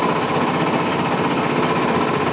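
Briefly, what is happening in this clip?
Small boat engine running steadily under way, with a rapid, rattling beat.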